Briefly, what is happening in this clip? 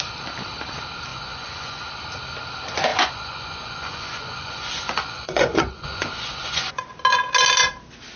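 A kitchen knife cutting carrot strips on a wooden chopping board, a few separate strokes.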